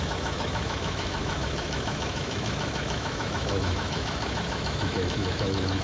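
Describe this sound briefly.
Brush cleaner's compressed-air motor running steadily, turning the brush shaft, with a dense hiss and a fast, fine rattle.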